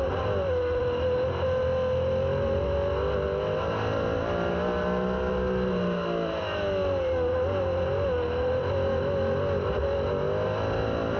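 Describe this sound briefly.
Super sprint car's racing engine at full race pace, heard from on board.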